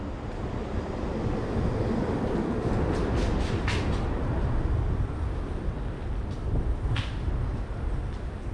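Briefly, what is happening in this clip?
Steady outdoor rumble of distant road traffic.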